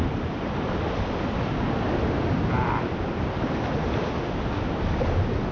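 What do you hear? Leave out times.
Sea swell washing and breaking against the rock around a sea kayak at a cave mouth, with wind rumbling on the microphone.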